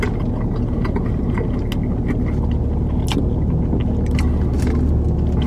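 A person chewing a mouthful of grilled chicken sandwich, with many small wet mouth clicks and one sharper click a little past halfway, over a low steady hum.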